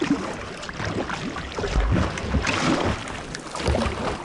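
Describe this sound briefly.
Kayak paddle strokes splashing and water sloshing against a sea kayak's hull in irregular bursts.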